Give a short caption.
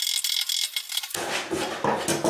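Hand tools shaping a wooden guitar neck at the headstock transition.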